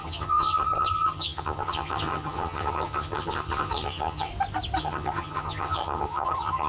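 Backyard chickens: a rapid, continuous stream of high-pitched chick peeps over the low clucking of hens. About half a second in, one bird gives a long, steady call, the loudest sound.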